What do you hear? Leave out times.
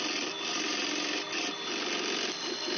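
A hand-held turning tool cutting into a large glued-up wooden blank spinning on a wood lathe: a continuous scraping, rasping cut that pulses as the tool is worked along the piece.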